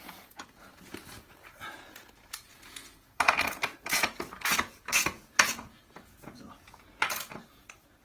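A wrench tightening the rear axle of a motorcycle wheel. After some quiet handling, a run of sharp metallic clicks comes about three a second for a couple of seconds, with one more click near the end.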